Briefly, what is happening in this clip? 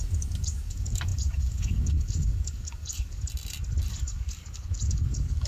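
Wind buffeting the microphone as an uneven low rumble, with scattered light clicks and rustles on top.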